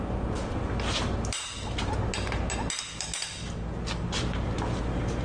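Wrench and socket, levered with a steel cheater pipe, loosening cylinder head bolts on a 2.4 MultiAir engine. Irregular sharp metallic clicks and clinks, a few ringing briefly, over a steady low hum.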